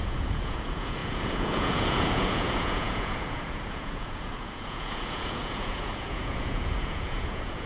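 Ocean surf washing up the beach, with wind buffeting the microphone. A wave's wash swells to a loud hiss about two seconds in and fades, and a weaker wash follows later.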